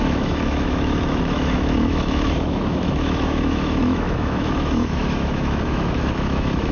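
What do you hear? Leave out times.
Dirt bike engine running continuously while riding, held at fairly steady revs with small rises and falls in pitch.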